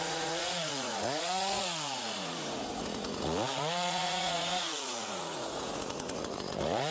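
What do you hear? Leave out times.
ZimAni 450 petrol chainsaw cutting branches off a felled spruce trunk: the engine idles.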